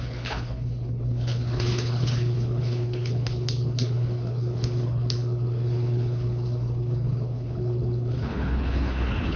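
Steady low hum inside a lift car, with a few sharp clicks scattered through it. About eight and a half seconds in it cuts to outdoor street noise: a low, rumbling traffic hum.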